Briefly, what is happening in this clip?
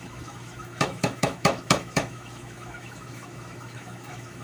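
Glutinous rice in coconut milk simmering at a boil in a pan, under a steady low hum.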